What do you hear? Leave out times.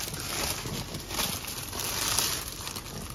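Plastic gift bag rustling and crinkling as it shifts and is handled, over a steady low rumble.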